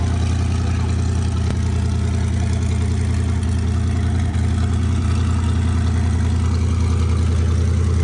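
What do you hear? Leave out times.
A vehicle engine running steadily with a loud, even low hum.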